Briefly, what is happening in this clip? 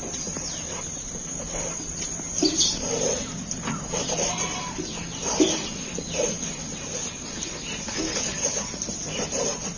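Steady high-pitched drone of insects, with short bird calls scattered through it and a few faint clicks.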